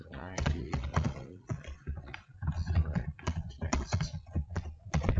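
Typing on a computer keyboard: a steady run of keystrokes with short pauses between them. A voice speaks under the typing.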